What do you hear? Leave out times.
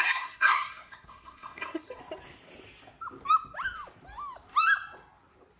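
Labradoodle puppies yipping: strings of short, high-pitched yelps in several quick bursts.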